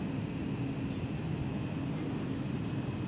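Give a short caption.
Toilet-paper packing machinery running.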